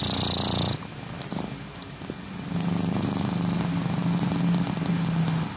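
Persian cat snoring in its sleep: a snore with a thin high whistle in the first second, then a low rattling buzz in short stretches from about three seconds in.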